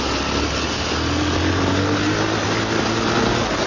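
Motorcycle engine running while riding, with wind rushing over the microphone; the engine note rises a little about a second in as it speeds up.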